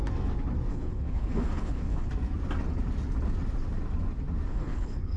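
City bus under way: steady low engine and road rumble, with a few short clicks.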